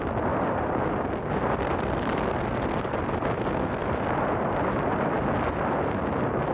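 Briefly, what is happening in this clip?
Steady wind rushing over the microphone aboard a coaster ship under way, with the ship's water noise beneath it.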